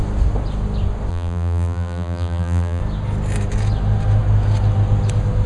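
Hand chisel paring wood from a notch in a timber sill, a few short scraping cuts, over a steady low hum.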